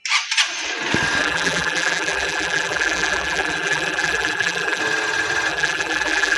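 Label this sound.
motorcycle engine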